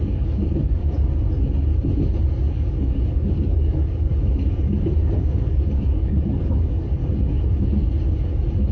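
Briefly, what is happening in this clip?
Passenger train running at speed, heard from inside a carriage: a steady, loud, low rumble of the wheels on the rails.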